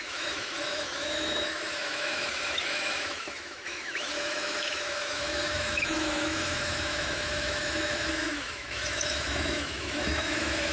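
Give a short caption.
Cordless drill boring through thin plywood to cut a slot.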